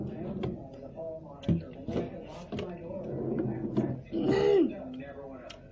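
A girl's voice making wordless sounds and throat noises as she reacts to the sourness of a candy in her mouth, with one longer drawn-out vocal sound about four and a half seconds in.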